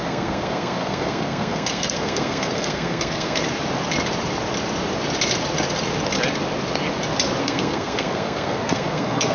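Irregular light clicks and taps over a steady outdoor hiss, starting about one and a half seconds in and coming in small clusters.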